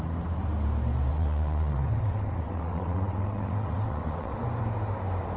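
Pickup truck driving at road speed, heard from inside the cab: a steady low engine and road drone whose pitch drifts slightly. A single short knock near the end.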